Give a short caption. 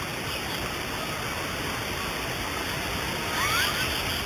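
Steady rush of a waterfall with birds calling over it.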